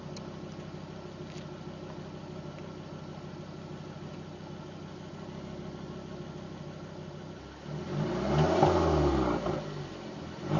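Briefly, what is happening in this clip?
A 2005 Volvo S40 T5's turbocharged five-cylinder engine running through a Flowmaster custom exhaust.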